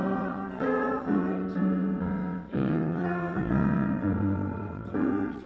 Gießen, Deutschland - andachtslied Lichtkirche
The congregation sings. A potpourri of accidental guests and interested church visitors. Piano is played by a Korean looking church dekan. Recorded with ZoomH4N
Giessen, Germany, 13 June 2014